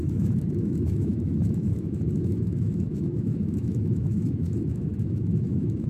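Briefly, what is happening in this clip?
Boeing 737-800 cabin with its CFM56 jet engines humming steadily.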